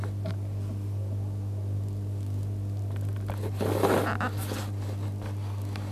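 A steady low electrical hum, with a brief loud scraping rustle about four seconds in and a few faint clicks.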